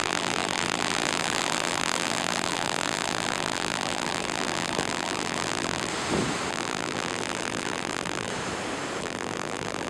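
Glacial meltwater river rushing steadily through rapids over smooth rock slabs, a dense continuous churn of white water.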